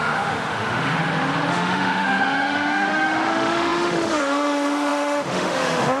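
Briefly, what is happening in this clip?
Mitsubishi Lancer Evo IX's turbocharged 4G63 four-cylinder, tuned to about 420 hp, revving up and down over and over as the car drifts. The tyres squeal and skid under it.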